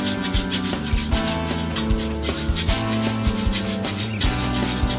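A wedge of fresh Parmesan cheese being grated on a hand-held rasp grater: quick, repeated scraping strokes.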